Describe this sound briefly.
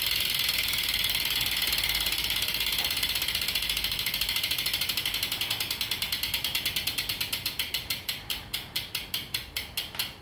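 Salt BMX rear hub freewheeling, its pawls ratcheting as the wheel spins on its own and slows down. The clicks first run together into a fast, even buzz.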